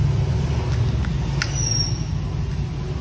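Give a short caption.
Steady low mechanical rumble in the background.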